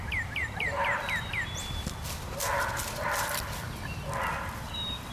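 A dog barking a few times at a distance. In the first couple of seconds a songbird sings a quick run of repeated down-slurred whistles.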